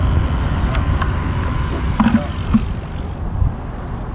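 Steady low outdoor rumble with a few sharp knocks and clatters; the two loudest come close together about halfway through.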